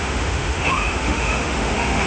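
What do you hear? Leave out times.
Storm-surge seawater surging and churning through a flooded yard and around a ruined house: a steady loud rush of breaking, sloshing surf.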